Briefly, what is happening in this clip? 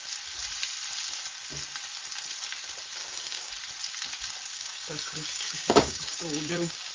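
Onion and carrot frying in a pan, a steady sizzle throughout. Occasional sharp clatters and knocks ring out over it, about eight in all.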